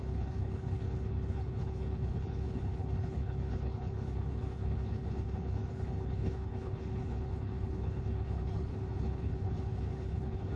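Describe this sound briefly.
The 2014 MCI D4500CT coach's Cummins ISX 11.9 L six-cylinder diesel engine running steadily, a deep rumble with one constant hum and no change in pitch.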